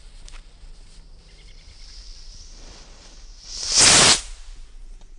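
Fuse of a small ground-launched missile firework sizzling faintly and growing stronger, then a loud rushing whoosh of about half a second, about three and a half seconds in, as the missile's motor ignites and it shoots off.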